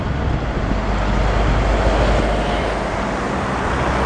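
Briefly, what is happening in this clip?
Open-top double-decker sightseeing bus driving past.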